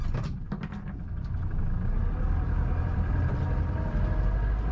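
Boat engine running steadily underway, with a few short knocks in the first second.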